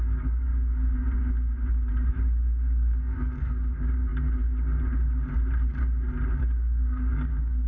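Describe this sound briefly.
Race car engine running hard, heard from inside the cabin at fairly steady revs with small rises and falls in pitch. Under it is a constant heavy low rumble, and short knocks from the car on the rough ice track.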